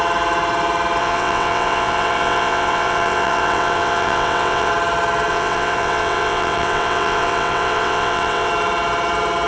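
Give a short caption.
Apple Lisa 2/10 computer running while it boots from its 10 MB hard drive: a steady hum and whine from the machine's fan and spinning drive, made of several steady tones that hold unchanged.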